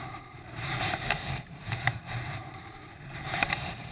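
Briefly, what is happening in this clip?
Double-bladed kayak paddle dipping into calm water on alternating sides, with water washing along an inflatable kayak's hull, the sound swelling and easing with every stroke. It is heard dull and muffled, with little top end, through the camera's waterproof housing.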